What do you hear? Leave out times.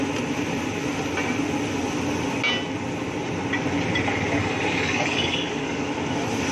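Vegetables and spices sizzling on a large flat griddle (tawa) while a metal spatula scrapes, taps and clinks against it, over a steady low hum.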